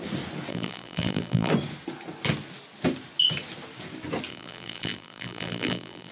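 Gloved hands drying salon implements with a cloth towel: soft, irregular rubbing and light knocks as the implements are handled and laid down, with a short high squeak about three and a half seconds in.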